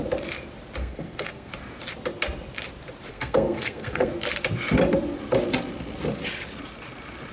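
Crumpled tissue rustling and rubbing over a glued paper collage, with scattered light paper handling clicks and a few soft knocks on the cutting mat.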